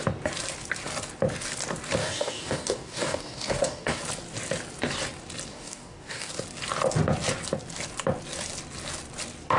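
Silicone spatula stirring and folding mashed potato with grated cheese in a plastic bowl: irregular soft strokes and light knocks against the bowl, with one sharper knock near the end.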